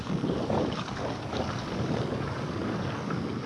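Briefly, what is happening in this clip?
Wind buffeting a GoPro microphone while a Scott Genius LT 710 Plus mountain bike is ridden on a dirt trail. Tyre rumble runs under it, with many small clicks and knocks from the bike and the ground.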